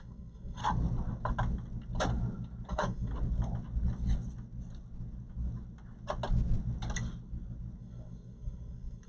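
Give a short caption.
Irregular clicks, taps and rattles of a graphics card and its connectors being handled and seated in a desktop computer case, over a steady low hum.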